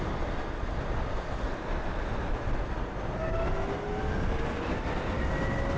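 Zero FXE electric motorcycle accelerating: the motor's whine rises in pitch, most clearly in the last few seconds, over a steady rush of wind and tyre noise on a wet road.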